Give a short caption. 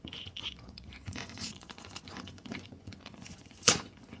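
Thin cardboard carton of a Kinder Surprise egg pack being torn open by hand. Scattered rustles and scrapes.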